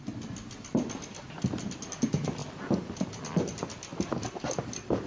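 Bicycle being wheeled and handled, its freewheel ticking rapidly, with irregular footsteps and knocks.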